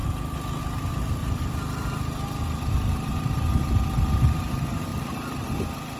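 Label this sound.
car engine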